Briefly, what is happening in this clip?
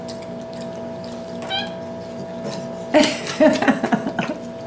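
White-faced capuchin monkey calling: a couple of faint short chirps.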